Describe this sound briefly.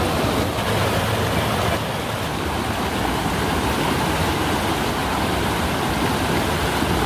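Waterfall and stream water rushing steadily, a constant wash of falling and flowing water.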